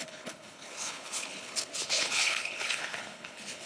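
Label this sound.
paper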